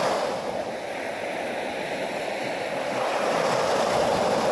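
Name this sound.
ocean waves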